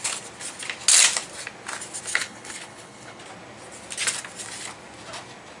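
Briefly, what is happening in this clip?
Thin patterned paper rustling and crinkling as it is handled, in a few short bursts.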